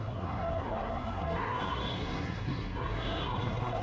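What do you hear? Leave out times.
Busy street traffic with engines running under it and vehicle horns honking over and over.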